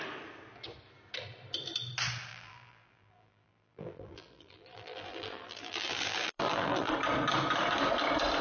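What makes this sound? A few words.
marble run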